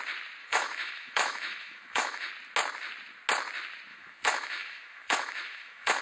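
Ruger SR9 9mm pistol fired nine times in steady succession, about one shot every three-quarters of a second and slowing slightly near the end, each shot with a short echoing tail. It fires through without a stoppage, a check that the ammunition is not at fault for the jams in the Glock.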